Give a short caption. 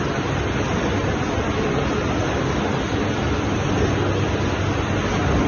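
Aluminum-metallized-film cardboard laminating and coating machine running: a loud, steady mechanical noise with a low hum underneath.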